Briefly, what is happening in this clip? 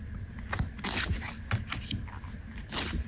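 Matte-finish cardstock tarot cards being flipped through by hand, the front card slid off the deck one at a time: quiet, irregular sliding scrapes and light clicks.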